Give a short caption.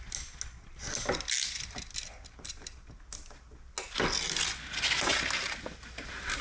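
Hand tools and plastic film handled on a glass cutting board: irregular clicks, taps and knocks, with stretches of scraping and rustling as the film is lined up under a spirit level and cut along a straightedge with a utility knife.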